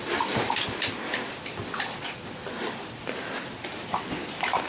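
Puppy and large dog play-fighting on soft bedding: scattered soft clicks and bumps of their tussling, with a few faint, short dog whimpers.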